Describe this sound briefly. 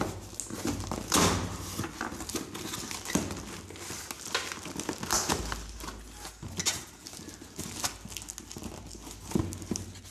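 Plastic courier wrapping and tape on a cardboard shipping box being cut with scissors and torn open by hand: irregular sharp rips and snips over steady crinkling and rustling of plastic and cardboard.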